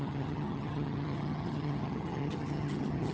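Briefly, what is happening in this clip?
Lawn mower engine running steadily at an even speed.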